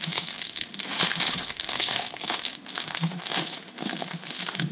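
Plastic wrapper of a Panini Mosaic football card pack being torn open and crinkled by hand, a dense run of crackles that eases off near the end.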